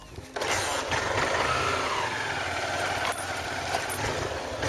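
Motorcycle engine revving as the bike pulls away and rides off, loud and steady from about half a second in, with a rushing noise over it.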